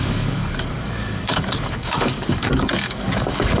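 Low steady hum of the car's engine idling. From about one and a half seconds in, an irregular run of sharp clicks and knocks joins it, from someone moving about and handling things in the driver's seat.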